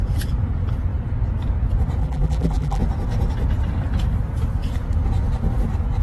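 A coin-shaped scratcher rubbed across a scratch-off lottery ticket, scraping off the latex coating in short, irregular strokes. A steady low rumble sits underneath.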